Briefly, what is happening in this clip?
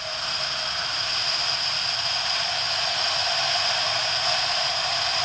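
Motorcycle on the move, heard as a steady mechanical rattle and hiss with little low rumble.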